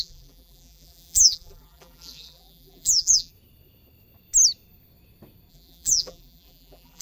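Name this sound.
white-eye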